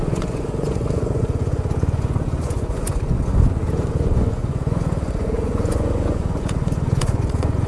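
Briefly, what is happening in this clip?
Motorcycle engine running steadily under way, with a fast, even pulsing drone. Scattered sharp clicks and knocks sound over it.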